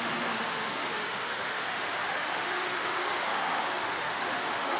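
MLW RS-18 diesel locomotive approaching head-on, its engine running under a steady rushing noise that grows a little louder toward the end.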